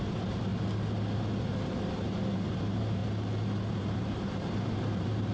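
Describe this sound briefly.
Steady low drone and hum inside a jet airliner's cabin with the engines running on the ground, holding an even pitch and level with no spool-up.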